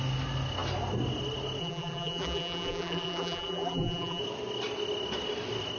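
Night-time ambience of crickets chirping steadily in a high, even tone, with three soft low thuds spaced two to three seconds apart.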